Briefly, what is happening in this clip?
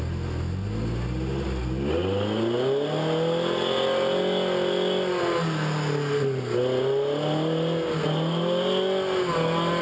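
Rock-crawling buggy's engine revving up and down over and over as it climbs over boulders.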